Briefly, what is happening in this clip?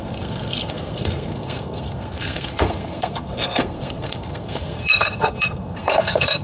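Spoon clinking and scraping against a bowl as fruit-and-vegetable mixture is dished out.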